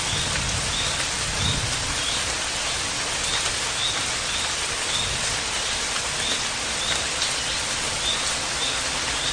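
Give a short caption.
Steady rain hissing.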